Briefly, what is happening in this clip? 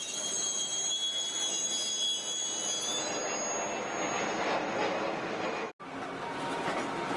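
KRL Commuterline electric commuter trains passing at close range.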